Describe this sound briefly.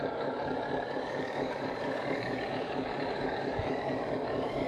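Simulated diesel engine running steadily from the RC construction models' sound modules, mixed with the whine of electric drive motors and gearboxes rising and falling as the scale CAT 963D track loader drives and works its bucket.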